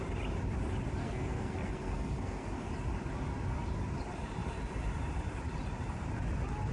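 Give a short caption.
Steady low rumble and hum of a standing train's idling diesel engine.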